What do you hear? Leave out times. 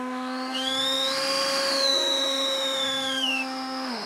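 Multiplex EasyStar RC plane's electric motor and pusher propeller whining at a steady pitch.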